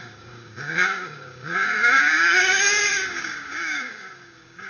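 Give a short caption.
600cc kart cross buggy engine revving up and down as the kart drives away.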